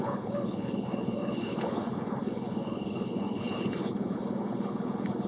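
Car driving slowly, a steady hum of engine and road noise heard from inside the cabin.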